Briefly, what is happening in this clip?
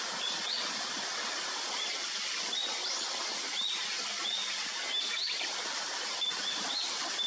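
Birds chirping.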